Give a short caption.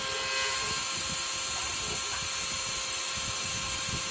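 A CNC router's spindle runs at steady speed with a constant whine while its engraving bit mills traces into a copper-clad circuit board.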